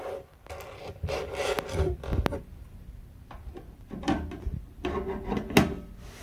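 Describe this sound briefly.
Handling noises of an EPAX X1 resin 3D printer's housing being set upright on a foam pad.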